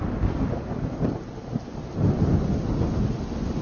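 Rolling thunder over steady rain, a thunderstorm. The rumble swells about a second in and again, loudest, a little after two seconds.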